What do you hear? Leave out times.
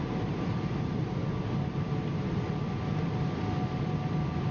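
Cabin noise inside a Boeing 777-300ER on final approach with the landing gear extended: a steady low roar of airflow and its GE90 engines, with a few faint, steady whining tones over it.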